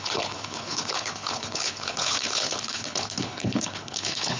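Clear plastic wrapping crinkling and rustling in the hands in quick, irregular crackles as a small item is unwrapped.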